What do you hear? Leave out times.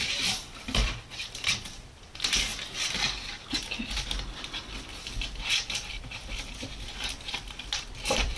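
Plastic gift-wrap ribbon crinkling and rustling in the hands as it is threaded through a paper tag and tied, with the card tag handled in between. The small rustles and ticks come irregularly.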